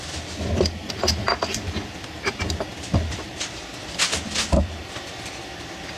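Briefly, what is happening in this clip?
Handling noise.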